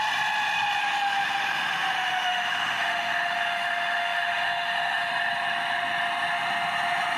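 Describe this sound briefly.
HO-scale Piko model train running past: a steady whir and rolling hiss of wheels on the track.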